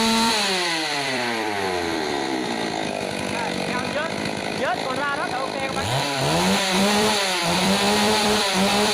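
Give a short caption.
Stihl MS 381 two-stroke chainsaw engine running, revved by the throttle in quick blips that rise to a high whine and drop back to a steady idle.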